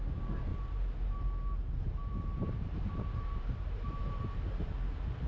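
Backup alarm beeping: a single high tone repeating about once a second, each beep about half a second long, over a steady low engine rumble. The beeping stops near the end.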